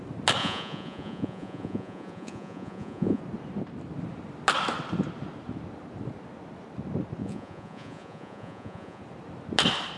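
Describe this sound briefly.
Baseball bat hitting pitched balls in batting practice.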